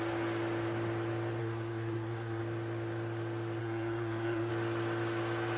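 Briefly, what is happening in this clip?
Motorboat engine running at a constant speed, a steady drone with a fixed low hum and a higher steady tone over it.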